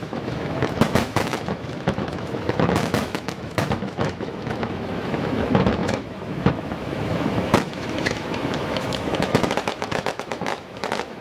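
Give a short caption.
Aerial fireworks display.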